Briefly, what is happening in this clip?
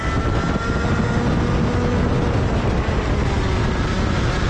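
Rotax Max Senior kart's 125cc single-cylinder two-stroke engine at racing speed, its pitch climbing as it accelerates and dropping as the driver lifts, several times over, as it runs through the corners of a lap.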